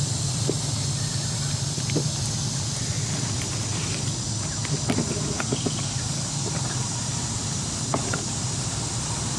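Forest ambience: a steady, high insect drone, with a few sharp clicks scattered through it, the loudest about five seconds in.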